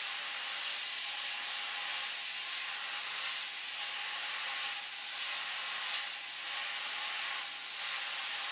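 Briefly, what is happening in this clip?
Compressed air jetting from the blow-off nozzles of an automated chip-cleaning machine: a steady, loud hiss.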